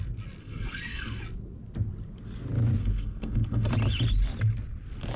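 Spinning fishing reel being cranked while fighting a hooked fish on a bent rod: mechanical reel and gear noise with handling bumps, over a steady low rumble.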